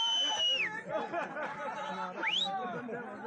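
Crowd chatter with a loud, shrill whistle that rises, holds one steady pitch for about a second and drops away, then a second short upward whistle about two and a half seconds in.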